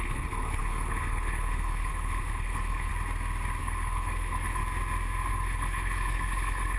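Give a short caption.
Motorcycle engine running under way.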